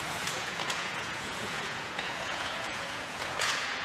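Ice hockey scrimmage on an indoor rink: a steady hiss of skates on the ice with a few scattered sharp clacks of sticks and puck, the loudest about three and a half seconds in.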